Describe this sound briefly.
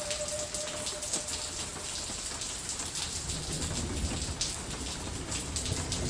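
Steady rain falling, with many individual drops ticking through a constant hiss.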